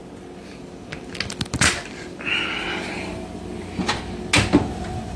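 Handling noise as a camera is picked up and carried: a sharp click about one and a half seconds in, a short rustle, then a few lighter knocks near the end, over a faint steady hum.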